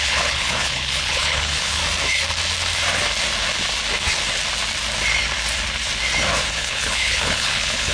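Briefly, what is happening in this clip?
Shrimp sizzling in a steel pan over an open wood fire, with many small crackles and pops throughout as they are stirred with a wooden spatula.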